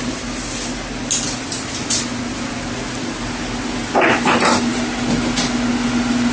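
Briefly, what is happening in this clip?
Cardboard shipping box being opened by hand: flaps folded back and handled.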